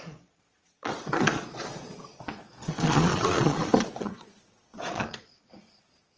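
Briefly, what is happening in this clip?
Bursts of rustling and knocking handling noise from the camera and gear being moved about.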